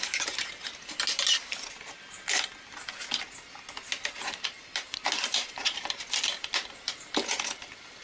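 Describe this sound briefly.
Hard plastic parts of a BMW E30 heater/air-con housing clicking and tapping as they are handled and fitted together by hand.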